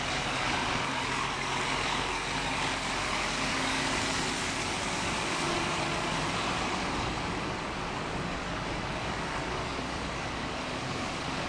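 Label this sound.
bus engine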